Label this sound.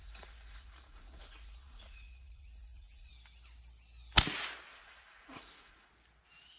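gunshot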